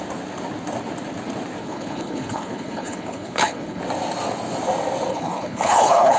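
Plastic toy fire truck being handled, its ladder boom moved by hand: a sharp click about three and a half seconds in, then a louder plastic rattling scrape lasting about three seconds, over a steady low rumble.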